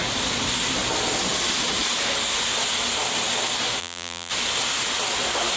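Forklift-mounted open rotary sweeper brush spinning its bristles against a concrete floor: a steady hiss.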